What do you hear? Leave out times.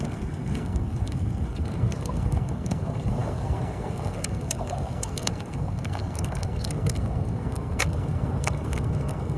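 Mussels being twisted and pulled off the rock by hand, their shells clicking and clacking against each other in short irregular clusters, over a steady low rumble of surf.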